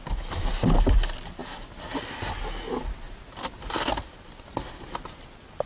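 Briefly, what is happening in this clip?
Plastic interior trim of a car's rear shelf area being handled and fitted.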